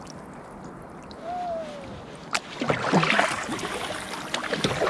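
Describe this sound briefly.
Kayak paddle strokes on the sea.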